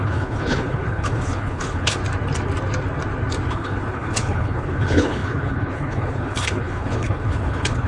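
Silicone basting brush dabbing and scraping over roasted chicken drumsticks in a foil-lined tray: a scatter of soft squelches and sharp little ticks over a steady low hum.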